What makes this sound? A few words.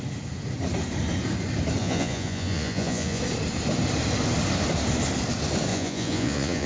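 freight train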